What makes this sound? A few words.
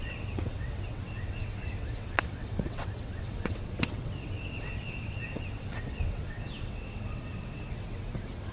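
bird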